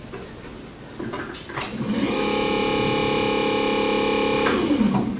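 Minn Kota Maxxum 70 bow-mount trolling motor's electric motor, freshly fitted with a new armature and brushes and running without its prop. It spins up with a rising whine about two seconds in, runs steadily for a couple of seconds, then winds down with a falling pitch.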